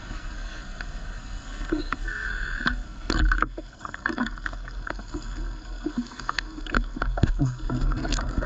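Water sloshing and splashing against a GoPro camera's waterproof housing held at the water's surface, with many short splashes over a steady low rumble. The sound drops out completely for a moment near the end.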